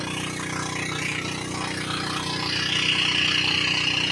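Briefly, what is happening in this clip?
Motorized outrigger bangka engine running steadily under way.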